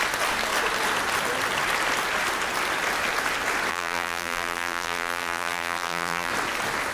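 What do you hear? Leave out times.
An audience applauding.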